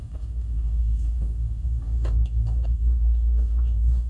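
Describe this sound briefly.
Close-miked chewing and biting of spicy smashed fried chicken (ayam geprek), with many small wet mouth clicks and crunches as meat is pulled off the bone by hand and eaten.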